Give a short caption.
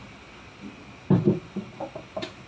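Scattered light clicks and knocks at the stove.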